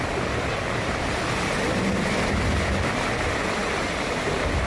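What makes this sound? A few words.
ocean waves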